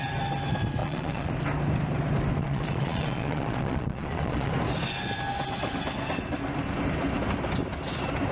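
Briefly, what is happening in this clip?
Antique shingle mill's large circular saw cutting cedar shingles: the mill runs steadily.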